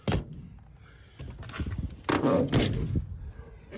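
Handling noise from storing gear in a pickup truck's tool compartment: a sharp knock, then a couple of seconds of rattling and clunking, and another knock near the end as a hand works the compartment door's paddle latch.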